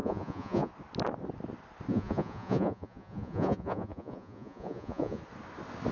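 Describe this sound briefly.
Wind buffeting the microphone in loud, irregular gusts, over the low sound of slow-moving diesel passenger trains.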